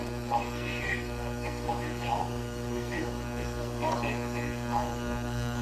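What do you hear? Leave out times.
TIG welding arc and welder humming steadily while a bushing is welded to a 1/4-inch steel bracket.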